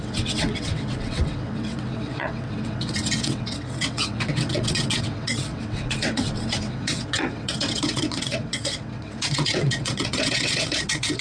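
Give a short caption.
Metal spatulas clattering rapidly against a steel cold plate as rolled ice cream is chopped and worked.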